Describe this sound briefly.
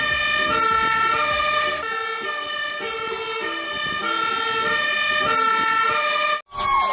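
Fire engine sirens. First a two-tone siren switches steadily between a high and a low note.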